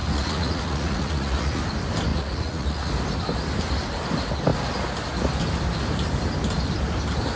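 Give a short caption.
Loaded freight cars rolling past on a steel truss bridge: a steady rumble and clatter of wheels on the rails, with many small clicks and a thin high squeal from the wheels that comes and goes.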